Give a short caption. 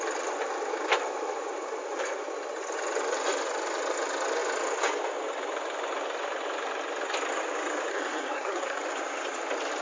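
Diesel engines of a JCB 3DX backhoe loader and a Massey Ferguson tractor running steadily.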